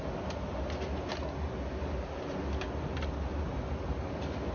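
Steady low rumble of an Embraer 190 airliner cabin, with a few sharp clicks as the seat's fold-out tray table is opened and laid flat.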